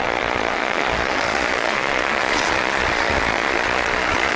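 Shallow, clear river running over stones, a steady rushing of water.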